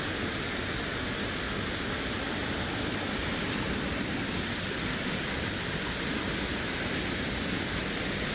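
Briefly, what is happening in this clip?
Steady, even rush of a fast-flowing stream.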